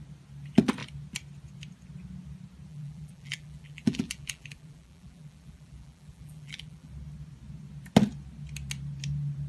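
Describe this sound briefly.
Snap-off utility knife blade cutting through a bar of layered soap.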